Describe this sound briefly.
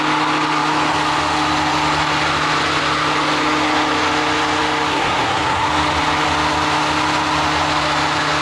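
Electric immersion (stick) blender running steadily in a pot of thick tomato and roasted red pepper soup, its blades pureeing the soup to a smooth consistency. The motor hums at one steady pitch, with the churning of the soup over it.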